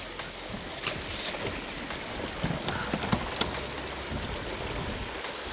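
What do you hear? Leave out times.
Kayak moving on a river: water splashing and sloshing around the hull, with scattered knocks and a low uneven rumble of wind on the microphone.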